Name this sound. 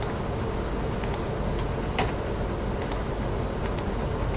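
computer keyboard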